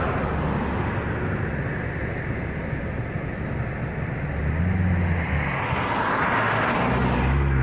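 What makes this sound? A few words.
car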